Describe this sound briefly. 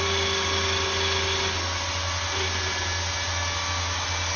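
Corded Milwaukee power tool mounted on a lathe carriage, running steadily as it machines a metal ring held in the chuck, with a steady motor whine and hum.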